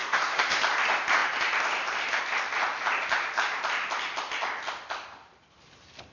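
Audience applauding for about five seconds, then fading out.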